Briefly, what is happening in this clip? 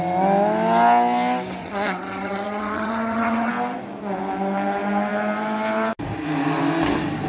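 Racing car engine under hard acceleration, its pitch climbing and dropping back at each upshift, several times over.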